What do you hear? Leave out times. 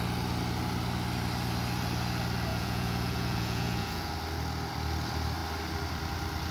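Two diesel tractor engines running hard under load in a tractor tug-of-war, the tractors hitched back to back and pulling against each other.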